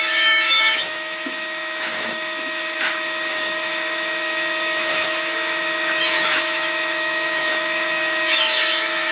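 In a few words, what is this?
table saw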